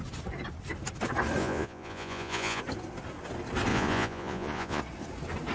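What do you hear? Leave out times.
Three-roll plate bending machine running, a steel sheet scraping and grinding between its rollers as it is rolled into a cylinder, with a few sharp metal knocks.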